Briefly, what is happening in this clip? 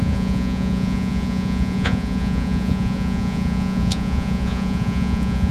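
Engine of a truck-mounted homemade log splitter running steadily.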